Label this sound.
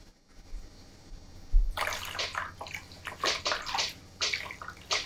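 pouring glaze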